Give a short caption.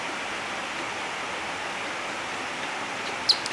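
A steady, even rushing noise with no pitch, holding one level throughout.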